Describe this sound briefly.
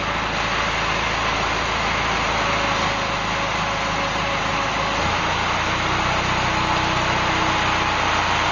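Farm tractor engine running steadily while it works a front-loader silage shear.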